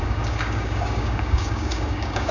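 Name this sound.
plate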